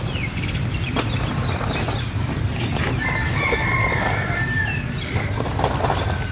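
Puppy eating rice from a bowl: wet chewing and lapping with short clicks. A bird gives a long, steady call in the background about two and a half seconds in.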